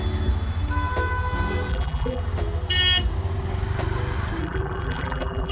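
Road traffic around waiting auto-rickshaws: a steady low engine rumble, with two short vehicle horn honks, one about two and a half seconds in and one near the end.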